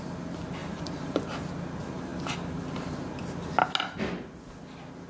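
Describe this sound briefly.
Wooden spoon pressing and smoothing cookie dough on a wooden cutting board: soft scraping with small scattered knocks.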